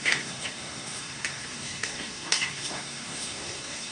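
Salted water heating in a non-stick pan on the stove with soaked chana dal in it: a low steady hiss broken by about half a dozen irregular sharp clicks and ticks, the loudest about two and a half seconds in.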